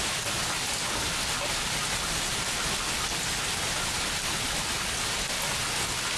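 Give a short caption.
Steady rain falling: an even hiss, with a few sharper drop ticks here and there.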